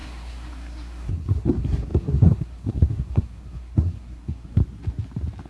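Microphone handling noise: a dense run of irregular low thumps and bumps starting about a second in, then scattered single thumps.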